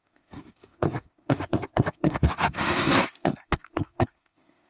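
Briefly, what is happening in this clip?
A chocolate-covered marshmallow cookie tapped against a phone's camera.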